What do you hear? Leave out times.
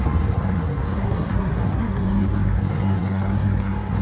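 Road traffic on a busy street.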